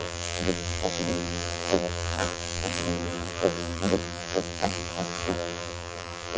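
Wooden spoon stirring and folding rice in a pot, with irregular light knocks and scrapes of the spoon against the pot's sides, several a second, over a steady hiss.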